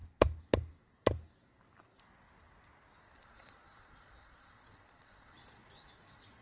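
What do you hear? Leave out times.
A steel knife working wood on a chopping stump: heavy scraping strokes.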